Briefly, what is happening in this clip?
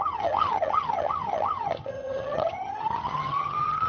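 Fire engine siren heard from inside the cab of a Jelcz GCBA 5/24 tender under way.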